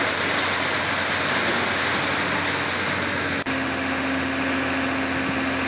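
Fire engine's motor running steadily under an even hiss of spraying water. After a short break about three and a half seconds in, its hum comes back louder.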